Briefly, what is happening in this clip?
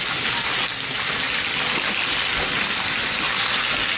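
Raw squid pieces sizzling and crackling as they hit hot oil with sautéed garlic and onions in a frying pan.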